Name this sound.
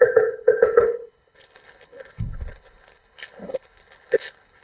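plastic film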